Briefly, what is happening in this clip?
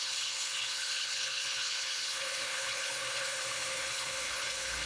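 Cordless drill, clamped in a vice with its trigger locked on, running steadily with a high whine as it spins a cloth polishing mop against an aluminium motorcycle engine case.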